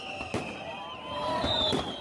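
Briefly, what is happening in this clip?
Fireworks display: a steady run of bangs and crackling bursts.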